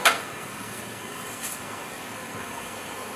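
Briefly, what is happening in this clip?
Four quick, sharp metal clanks with a short ring, a metal spatula struck against a large round steel frying pan, over steady background noise.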